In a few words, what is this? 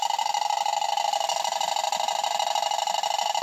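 toy water wheel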